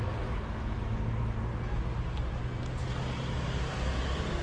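Street traffic ambience: a steady low rumble of car engines and road noise, with a few faint ticks.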